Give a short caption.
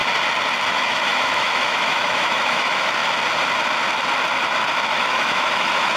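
Panavia Tornado's twin RB199 turbofan engines running up on the runway. They start as a quieter jet whine.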